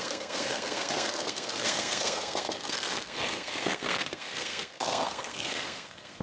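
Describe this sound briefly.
Plastic packaging wrap being pulled off and crumpled.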